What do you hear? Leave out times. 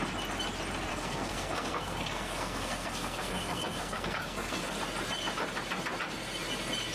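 New Holland BR7090 round baler running under tractor power, making a steady mechanical clatter with rattling and ticking.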